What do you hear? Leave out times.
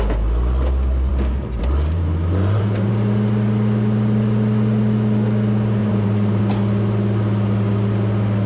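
Large diesel engine of heavy logging equipment throttling up and down in cycles.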